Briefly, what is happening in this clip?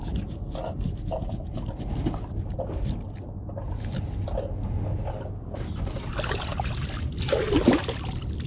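A knife cutting and scraping through a lingcod as it is filleted and skinned on a cooler lid.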